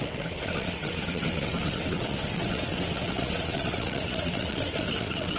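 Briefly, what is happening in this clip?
MerCruiser 7.4 L 454 Magnum big-block V8 marine engine running steadily at idle on a test stand. Its cooling water gushes out of the exhaust outlets onto concrete.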